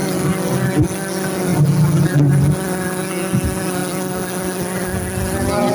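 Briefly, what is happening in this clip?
Dense swarm of giant honey bees (Apis dorsata) buzzing loudly and steadily around their comb as it is being cut, the hum swelling briefly a few times.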